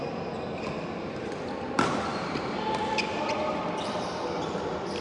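Badminton rackets striking a shuttlecock during a rally in a large hall: one sharp, loud crack of a hit about two seconds in, followed by a few lighter, quick ticks.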